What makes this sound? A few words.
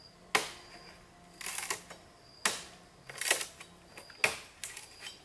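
bamboo poles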